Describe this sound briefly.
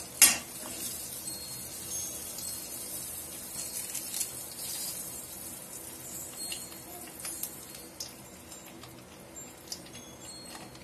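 Mustard seeds, fenugreek and dried red chillies sizzling and crackling in hot oil in a kadai as a spatula stirs them.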